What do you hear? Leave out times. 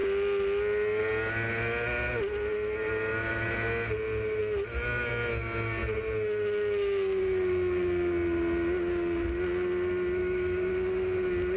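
Motorcycle engine running steadily at road speed.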